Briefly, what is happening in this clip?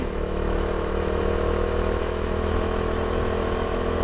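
Motorcycle engine running at a steady cruising speed while riding, its note holding even, over a low rumble.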